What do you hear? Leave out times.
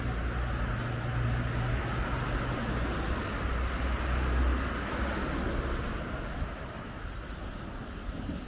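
Road traffic on a multi-lane city street.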